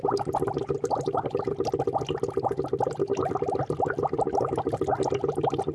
I used:
-Rode M2
-Plastic bucket
-Stainless steel straw
-Focusrite Solo
bubble, burbuja, field-recording, water